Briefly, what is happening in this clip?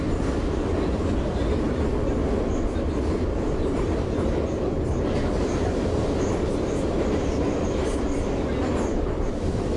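Yekaterinburg metro train running between stations, heard from inside the passenger carriage: a loud, steady rumble of wheels and running gear on the rails.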